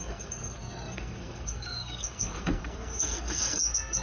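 Emperor tamarins giving short, high, thin calls that fall in pitch, a few about a second in and again around two seconds in. Then scratching and rustling, with sharp clicks, as they move about inside a small box house.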